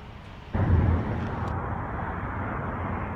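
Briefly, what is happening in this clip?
Wind buffeting a phone microphone outdoors, a rumbling hiss with no clear tone.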